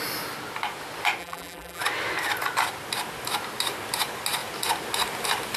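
Plastic clicking and tapping as a white plastic electrical back box is handled and turned over: short, sharp, irregular clicks, about two or three a second.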